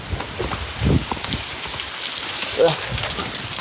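Footsteps of a person running, with rain and wind noise on a phone's microphone and a couple of short vocal sounds from the runner.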